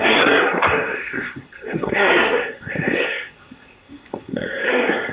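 A person breathing close to the microphone, about four breaths spaced a second or so apart.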